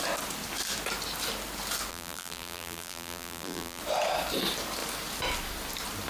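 Close-up eating sounds of braised pork ribs and aged kimchi: wet chewing and mouth smacking in irregular bursts, loudest about three and a half to four and a half seconds in.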